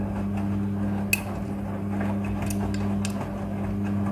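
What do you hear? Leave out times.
Front-loading washing machine drum turning through the wash: a steady motor hum under the sloshing and tumbling of wet clothes, with sharp clicks now and then.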